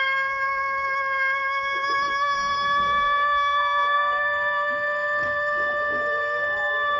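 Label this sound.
rooster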